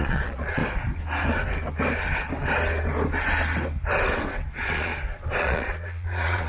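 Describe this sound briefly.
A man breathing hard and panting as he crawls on his knees through a low, narrow tunnel, with frequent scuffs and scrapes of knees and hands on the dirt floor.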